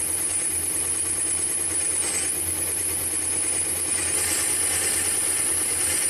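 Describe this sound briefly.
Myford ML7 lathe running with a boring head in the spindle, its single-point cutter boring into an acetal block.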